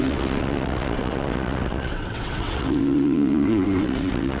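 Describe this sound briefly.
Two-stroke dirt bike engine at race throttle, revving up and dropping back again and again as the rider accelerates and slows for turns.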